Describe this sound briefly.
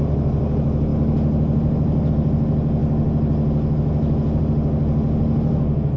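Mercedes-Benz O 530 Citaro Facelift city bus's diesel engine running while the bus is driven.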